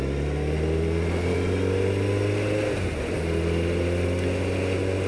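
Suzuki Hayabusa GSX1300R's inline-four engine pulling under acceleration, its pitch climbing steadily, with a brief break about three seconds in as it shifts up a gear, then climbing again. Wind rushes over the bike-mounted microphone.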